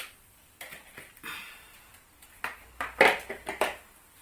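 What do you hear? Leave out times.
A few sharp clinks and knocks of kitchen utensils and dishes being handled.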